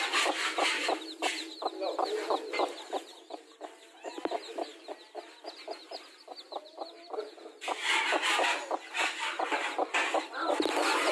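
Mother hen clucking in short, rapid runs while her chicks peep in high, thin chirps, quieter for a few seconds mid-way. One sharp knock near the end.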